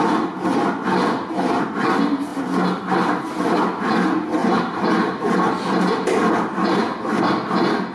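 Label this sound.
English wheel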